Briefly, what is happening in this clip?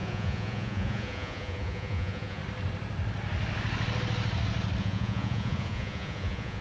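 Suzuki V-Strom's V-twin engine running at low revs through slow full-lock turns, its note rising and falling slightly with the throttle.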